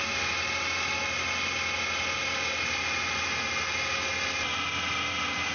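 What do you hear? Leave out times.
Bauer BG 25 rotary bored-pile drilling rig running: a steady diesel engine hum under a loud, high hydraulic whine.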